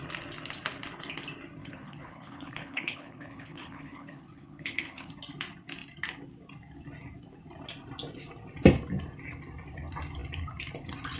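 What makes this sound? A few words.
deep-frying food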